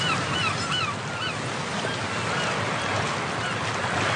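Seabirds crying in a quick series of short rising-and-falling calls over a steady wash of surf. The calls come thick for about the first second and a half, then thin out.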